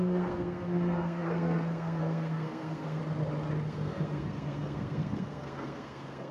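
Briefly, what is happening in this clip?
Single-engine turboprop aircraft flying a display pass.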